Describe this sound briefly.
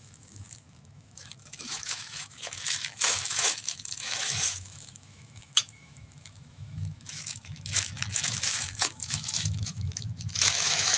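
Cardboard packaging handled and clear plastic wrap crinkled and torn off stainless steel spoon rests, in several separate bursts of rustling.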